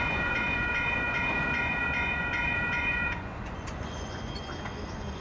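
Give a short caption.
Railroad crossing bell ringing steadily as the passing train's rumble fades.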